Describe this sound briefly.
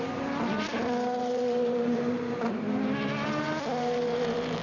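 After a couple of low thumps and a short silence, the engines of sports racing cars at racing speed, loud and steady, their engine notes dropping in steps a few times.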